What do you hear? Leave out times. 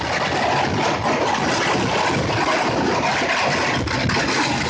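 Ground-level fireworks barrage going off without a break: a loud, dense, continuous mass of rapid bangs and crackles.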